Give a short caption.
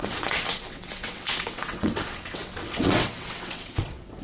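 Packaging being unwrapped by hand, crinkling and tearing in irregular handfuls.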